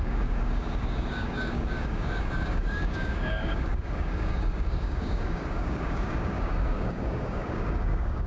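Road and wind noise of a car driving at speed: a loud, steady rumble with a hiss over it.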